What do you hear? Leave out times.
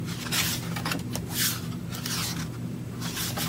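Thick, paint-coated paper pages of a sketchbook turned by hand.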